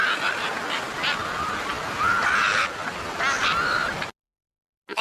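A fur seal colony calling: many overlapping calls over a steady din, cutting off suddenly about four seconds in. A short bleat starts just before the end.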